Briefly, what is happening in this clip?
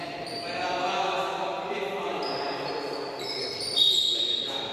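A basketball is dribbled and bounces repeatedly on a gym floor during play, in a large echoing hall. Voices call out over it throughout.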